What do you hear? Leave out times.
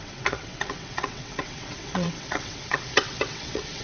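Wooden spoon scraping and tapping curry paste out of a small ceramic bowl into a pot of coconut milk.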